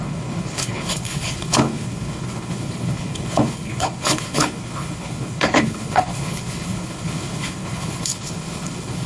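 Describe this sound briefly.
A cleaver working on a plastic cutting board while garlic is crushed and peeled.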